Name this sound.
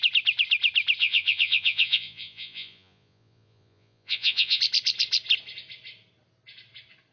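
bulbul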